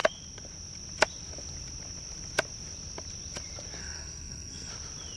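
A knife blade shearing chips off a hardwood stick: about five short sharp cracks at irregular intervals, over a steady high-pitched insect buzz.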